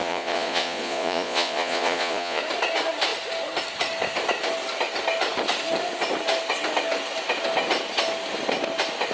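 Electric commuter train moving slowly through the station. Its wheels click unevenly over the rail joints and points, over a steady, even hum.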